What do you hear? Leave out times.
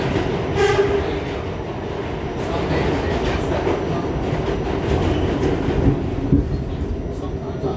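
An R68 New York subway car running at speed through a tunnel, heard from inside the car: a loud, steady rumble of wheels on rail with occasional sharp clicks and knocks.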